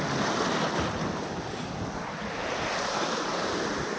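Ocean surf surging and washing over a rocky shore ledge: a steady rushing of breaking white water that eases a little about halfway through and builds again near the end.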